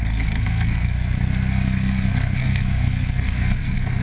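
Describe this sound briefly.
Polaris 800 twin-cylinder ATV engine running at steady part throttle on a trail ride, its pitch rising and falling a little with the throttle. Occasional light clatter comes from the machine over the bumps.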